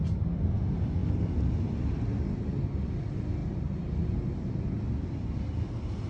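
Steady low rumble of wind buffeting the microphone on a cruise ship's open balcony.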